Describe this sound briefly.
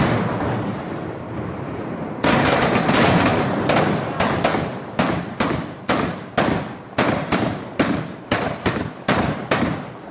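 Antique Ligurian mortaletti, a row of small black-powder mortars set along the roadside, fired one after another with a long fuse pole. Loud blasts open it.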